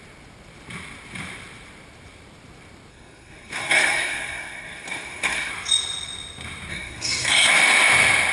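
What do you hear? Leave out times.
A squash rally: racket strikes and the ball smacking the walls, each hit echoing around the enclosed court.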